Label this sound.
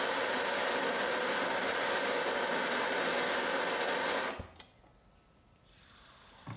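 metalworking tools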